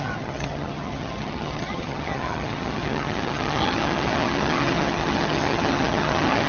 Camogli Genua, Italien - Feierabendsiesta
Feierabendstimmung an der Küste von Camogli. Das Glockenspiel der Kirche um 17.30 Uhr läutet den Abend ein. Meeresrauschen lädt zum Träumen ein.
Camogli Genoa, Italy, 29 March, 17:30